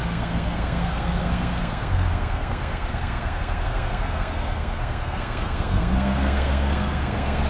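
An engine running with a low, steady hum; about six seconds in its pitch rises and then holds higher, as it speeds up or takes on power.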